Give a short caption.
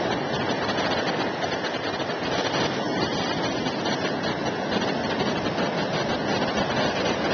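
Rough storm surf breaking on the rocks of a seawall, mixed with wind buffeting the microphone.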